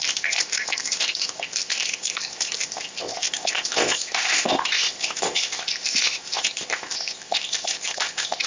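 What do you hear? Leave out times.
Domestic kittens and their mother eating wet cat food from a plate.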